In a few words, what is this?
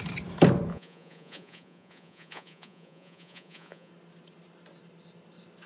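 knock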